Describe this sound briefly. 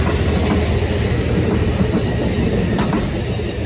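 Bilevel Superliner passenger cars of a passing train rolling by: a low rumble with wheels clicking over rail joints.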